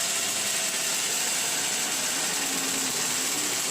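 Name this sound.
motorcycle engines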